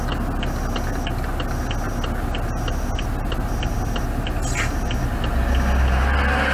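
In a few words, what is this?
turn signal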